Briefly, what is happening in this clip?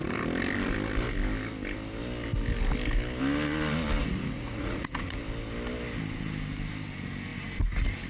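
Dirt bike engine heard from on the bike, its revs rising and falling repeatedly as it rides a rough woodland trail.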